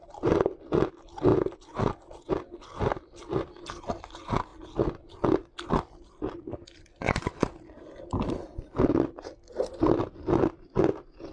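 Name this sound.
crunching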